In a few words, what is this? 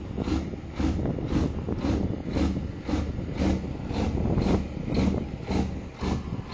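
truck engine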